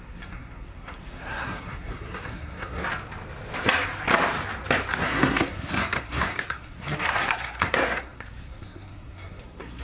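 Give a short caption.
Skateboard on concrete.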